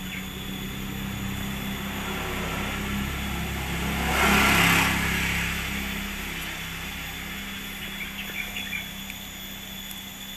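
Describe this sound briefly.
Outdoor ambience.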